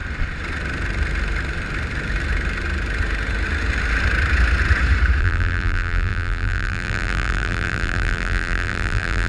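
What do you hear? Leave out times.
Go-kart engine running steadily at speed, heard from an onboard camera.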